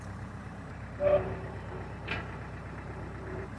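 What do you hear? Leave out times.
Kubota L4200 diesel tractor engine running steadily while its backhoe digs, with scattered clanks and knocks from the bucket and boom.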